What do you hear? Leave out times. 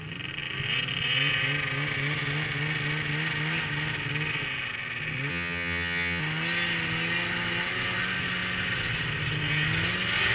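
Ski-Doo snowmobile's two-stroke engine accelerating hard.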